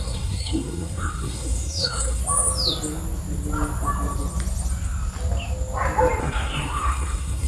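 Outdoor birds chirping and calling, with a few quick, falling high whistles about two to three seconds in, over a steady low rumble.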